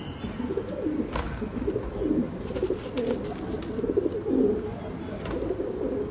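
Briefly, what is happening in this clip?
Domestic pigeons cooing steadily, one rolling coo after another, with a few faint clicks and two brief high chirps.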